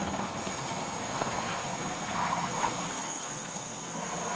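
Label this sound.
helicopter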